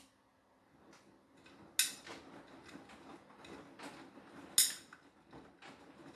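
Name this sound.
washing machine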